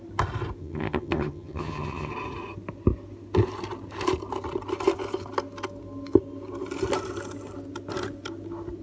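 Irregular scratching, scraping and sharp clicks inside a wooden budgerigar nest box, with short rustling stretches between them.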